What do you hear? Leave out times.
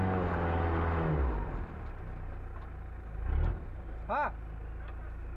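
Off-road 4x4's engine revving in repeated bursts under load as the vehicle climbs a steep rock section, the pitch rising and falling and dropping back briefly several times.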